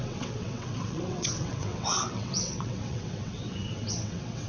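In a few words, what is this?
bird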